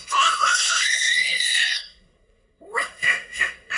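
A child's high-pitched scream, rising and then held for nearly two seconds. After a short pause come quick bursts of laughing and chatter.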